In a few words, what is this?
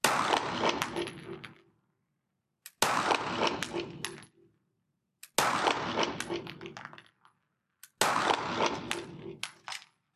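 gunshot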